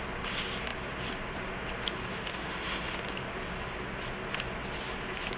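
Paper being handled in a handmade junk journal: a tag card slid out of a tuck spot and a page turned, giving soft rustles and a few faint ticks over a steady background hiss.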